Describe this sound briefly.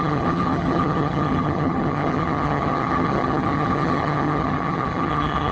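Bajaj Pulsar NS200 motorcycle riding along, its engine running under steady wind noise on the bike-mounted camera's microphone.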